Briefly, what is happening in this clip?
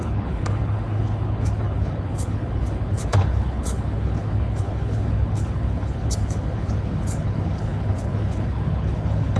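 Steady low engine hum.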